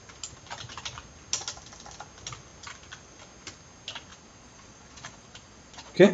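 Computer keyboard typing: quiet, irregular keystrokes in short runs with pauses between them.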